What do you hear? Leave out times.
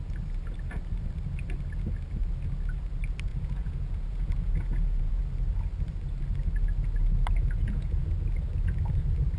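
Underwater sound picked up by a camera in a waterproof housing inside a baited net trap: a steady low rumble of water moving past, with scattered faint clicks, growing slowly louder as the trap is hauled up toward the surface.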